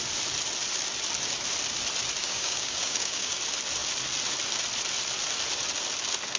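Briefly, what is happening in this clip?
Heavy rain on a moving car, heard from inside the cabin: a steady, loud hiss of rain on the roof and windshield.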